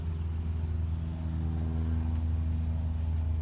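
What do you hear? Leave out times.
Steady low engine hum.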